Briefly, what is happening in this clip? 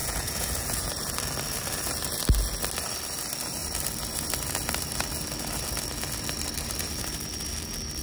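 A burning firework sizzling and crackling steadily.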